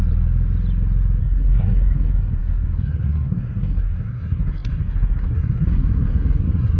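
Tractor engine running steadily with a loud low throb, easing slightly about halfway through before picking up again, with a few light clicks over it.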